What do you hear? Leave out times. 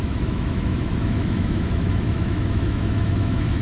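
Steady low rumble of wind across the microphone as the kayak runs under its electric trolling motor, with a faint steady motor whine.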